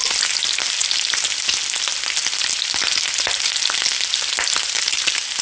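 Sparse, irregular crackling and sizzling over a faint hiss, thinning out and fading near the end.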